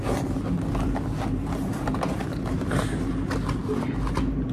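Light handling noises, scattered soft clicks and rustles, over a faint steady hum.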